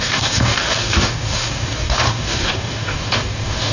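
Handling of a handmade paper bag journal: a few short knocks and paper rustles as it is closed and lifted off the table, the loudest a soft thump about a second in.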